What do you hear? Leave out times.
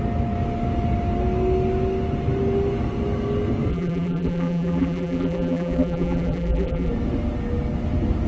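Busan Metro 1000-series electric train, with IGBT VVVF inverter drive, heard from inside the car as it pulls away from a station.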